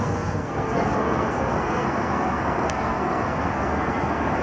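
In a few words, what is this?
siren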